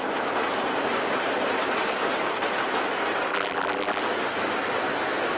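Burlington Northern diesel commuter train with bi-level cars running through the rail yard: a steady, even noise with no distinct clicks, horn or squeal.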